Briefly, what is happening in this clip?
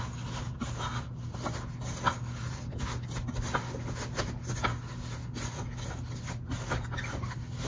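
A utensil stirring sliced apples in a stainless steel bowl: faint, irregular scraping and rubbing with occasional light clicks against the metal.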